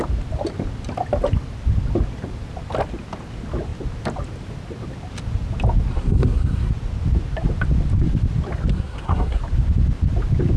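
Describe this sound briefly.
Wind rumbling on the microphone with small waves knocking and slapping against the fishing boat's hull.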